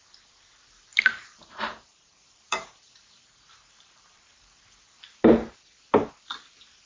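Last drips of freshly brewed coffee falling from a glass server's spout into a full cup: a handful of separate drops with gaps between them. The loudest sound, about five and a half seconds in, is a duller tap.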